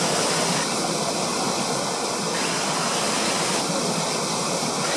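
Steady, even rushing noise with no distinct sounds in it.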